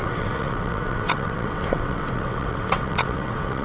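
A handful of scattered, irregular computer mouse clicks over a steady low hum of room and computer noise.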